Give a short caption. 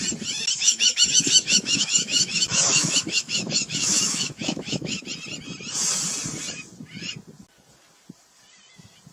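A dense, continuous chatter of rapid high-pitched animal calls.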